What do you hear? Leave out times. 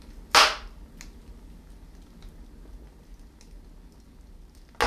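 Wood fire burning in a brick bread oven: logs crackling, with five loud sharp pops spaced irregularly and fainter crackles between them.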